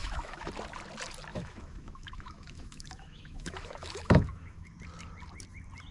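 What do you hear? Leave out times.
Kayak moving on a river: water washing and splashing against the hull in short irregular splashes.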